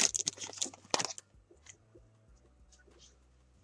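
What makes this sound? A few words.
card pack wrapper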